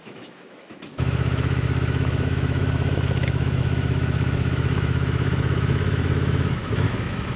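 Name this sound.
motorcycle engine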